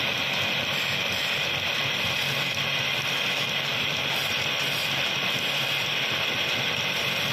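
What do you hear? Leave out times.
Floor-level wood lathe running while a hand-held chisel cuts a spinning wooden stool-leg blank: a steady scraping hiss of the cut over the lathe's even mechanical running.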